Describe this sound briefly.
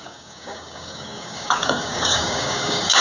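Pneumatic brad nailer firing five sharp shots into pine boards.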